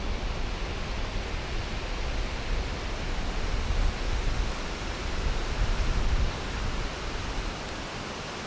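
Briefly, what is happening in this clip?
Steady hiss of wind in leafy trees.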